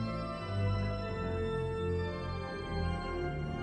Święta Lipka, Poland, concert in church
Church of Our Dear Lady of Święta Lipka, one of the most important examples of Baroque architecture in modern Poland. Also known for its grand organ.
12 August 2014, 10:40